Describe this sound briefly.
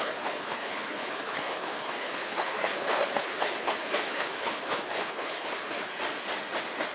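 Covered hopper cars of a freight grain train rolling past close by, a steady rumble of wheels on rail with a rhythmic clickety-clack of the wheels over the track.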